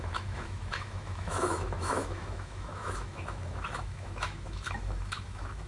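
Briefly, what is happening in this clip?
Close-up eating sounds of spicy instant noodles: wet chewing with many small mouth clicks and smacks, broken by noisy slurps of noodles.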